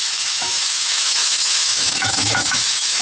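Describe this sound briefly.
Cubed liver sizzling as it sears in a very hot non-stick frying pan, stirred now and then with a wooden spatula that scrapes and knocks against the pan.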